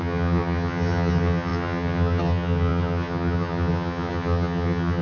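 Steady low hum of a running motor, with a few faint, light scrapes of a hand-held ceramic stone passed along the outer edge of a skate blade to take off the burr.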